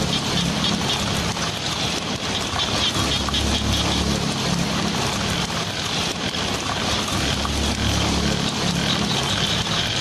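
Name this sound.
rain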